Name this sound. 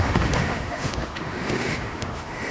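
wind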